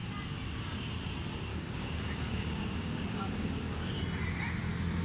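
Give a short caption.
Steady low rumble of background road traffic.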